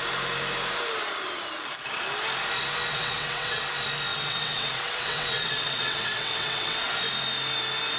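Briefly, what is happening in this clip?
Electric drill with a wheel attachment running at speed and grinding against an iron kettle: a steady motor whine over a rasping hiss of metal being scoured.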